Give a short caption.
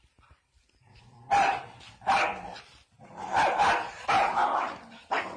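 A dog growling low.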